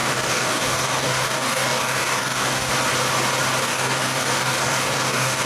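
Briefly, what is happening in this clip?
A car engine idling steadily under a constant hiss.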